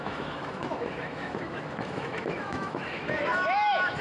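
A futsal ball being kicked on artificial turf, a few sharp knocks amid players' calls. Near the end comes a loud, drawn-out shout from a player.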